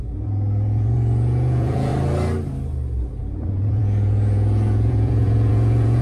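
Turbocharged Chevrolet truck engine heard from inside the cab while driving on a freshly installed, not yet tuned turbo kit. It pulls under throttle, briefly dips about two and a half seconds in, then runs on in a strong steady drone.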